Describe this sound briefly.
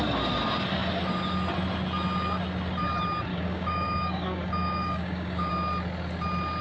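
Tracked combine harvester running loud while unloading grain through its auger.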